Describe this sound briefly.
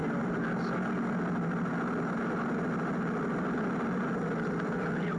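Steady drone of a car's engine and road noise heard from inside the cabin, even and unchanging throughout, on a muffled, noisy tape recording.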